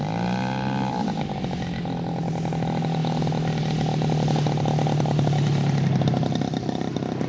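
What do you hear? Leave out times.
Petrol engine of a 4-metre radio-controlled Cessna scale model coming in to land.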